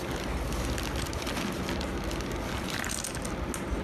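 Crinkling and crackling of a clear plastic packaging bag being handled and opened, with a louder burst of crackles about three seconds in.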